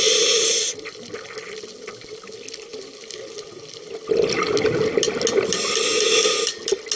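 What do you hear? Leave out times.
Scuba diver breathing through a regulator underwater.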